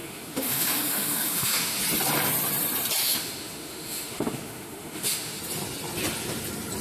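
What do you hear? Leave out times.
Scattered machine knocks and clatter.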